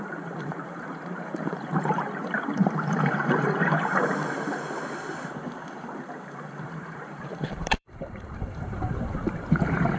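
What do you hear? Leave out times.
Underwater sound heard through an action camera's housing: a scuba diver's breathing through the regulator.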